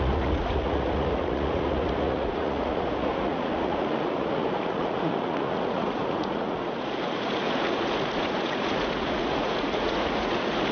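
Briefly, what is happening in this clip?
Shallow river rapids running over a rocky bed: a steady, even rush of water.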